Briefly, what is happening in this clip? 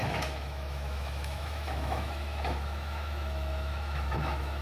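Crawler excavator's diesel engine running steadily with a deep hum while it clears forest.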